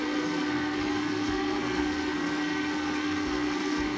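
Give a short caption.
Mambo kitchen robot's motor running steadily with its lid on, mixing in the steel jug: a constant hum with a high whine over it.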